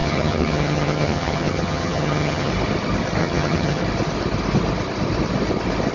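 Steady low hum of a harbour ferry launch's engine, heard from on board.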